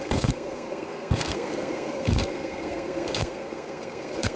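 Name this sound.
welding arc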